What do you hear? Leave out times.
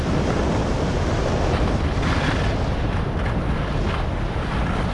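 Wind buffeting an action camera's microphone during a fast ski run, mixed with skis hissing and scraping over packed, groomed snow.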